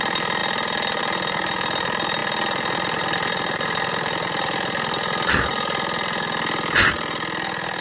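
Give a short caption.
Model Stirling hot air engine running steadily, a mechanical whir from its pistons and flywheel.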